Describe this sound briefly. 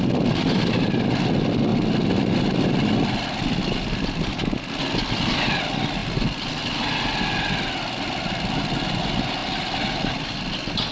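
Engine and road noise of the vehicle carrying the camera as it drives along town streets. The noise is loud and steady.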